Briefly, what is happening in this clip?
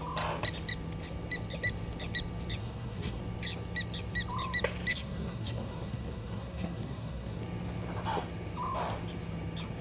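Night bush sounds: insects chirping in steady even pulses.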